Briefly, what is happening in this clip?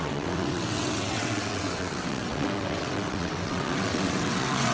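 Thunder Bomber dirt-track stock car engines at speed on practice laps.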